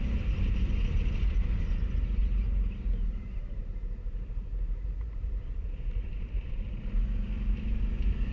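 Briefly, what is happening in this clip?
Motorcycle running along the road, its engine under a steady low rumble of wind and road noise.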